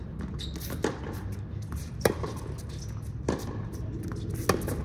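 Tennis rally: a tennis ball struck back and forth by racquets, four sharp hits about a second and a quarter apart, every other one louder.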